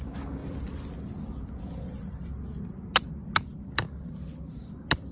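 The hammer poll of a hatchet made from an old Plumb roofing hatchet tapping a tent stake into the ground. Five short, sharp taps begin about halfway through, each half a second to a second apart.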